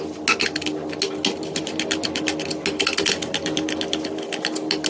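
Light, irregular clicks and taps of a screwdriver working the terminal screws on an EMS surge protector's contactor, a few clicks a second. A faint steady hum runs underneath.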